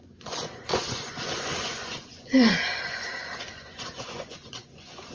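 Light handling of a clear plastic bag and small items: soft rustling and a couple of small clicks, with a short falling voice sound, like a sigh, about two and a half seconds in.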